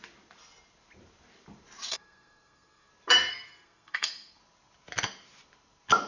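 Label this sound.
metal part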